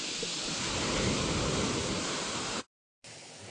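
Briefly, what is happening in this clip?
Surf breaking and washing up a shingle beach, with wind buffeting the microphone.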